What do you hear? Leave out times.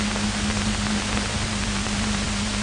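Steady hiss with a constant low hum and no other sound: the background noise of an old 1970s film soundtrack.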